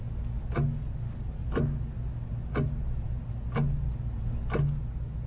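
A clock ticking slowly, one tick a second, over a steady low hum.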